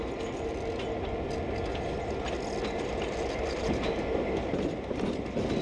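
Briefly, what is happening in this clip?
A freight train rolls past.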